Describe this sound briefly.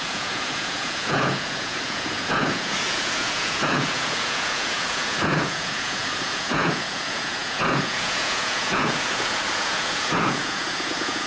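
Steam locomotive, a 4-8-2 colliery tender engine of the South African class 19D type, working slowly with a train.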